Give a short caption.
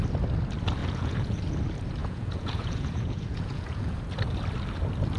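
Wind buffeting a bow-mounted camera's microphone, mixed with the repeated splash of a double-bladed paddle entering and leaving the water and water rushing along a surfski's hull under steady forward strokes.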